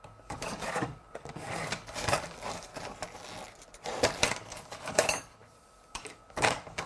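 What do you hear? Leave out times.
Stiff clear plastic clamshell packaging crackling and clicking in irregular bursts as it is handled and pulled apart, with small metal parts of a hot wire foam cutter (bent rods and nuts) clinking onto the wooden baseboard.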